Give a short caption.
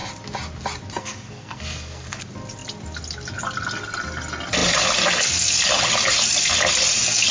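A kitchen knife cutting dried jujubes on a wooden cutting board, a run of separate sharp taps and slices.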